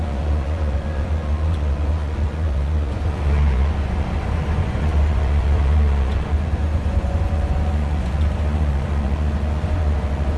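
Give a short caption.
Scania Omnidekka double-decker bus heard from inside the cabin, its engine being thrashed at high revs.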